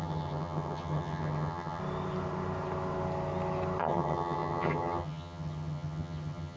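A steady hum of several held pitches that cuts off abruptly about five seconds in, with a few sharp clicks at the start and around four seconds in; a low rumble remains after the cut-off.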